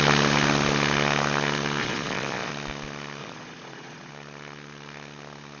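Stinson 108's engine and propeller at full takeoff power during the takeoff roll, a steady drone of even pitch. It fades away over the first four seconds to a faint level.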